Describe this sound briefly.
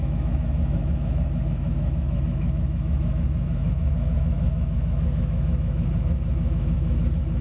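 A 1969 Ford Bronco's 351 V8 idling steadily through its Flowmaster dual exhaust, a low, even rumble.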